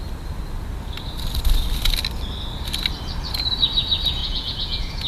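A bird calling in high notes, ending in a quick run of repeated notes, about nine a second, in the second half. A few sharp clicks and a thump come about one and a half seconds in.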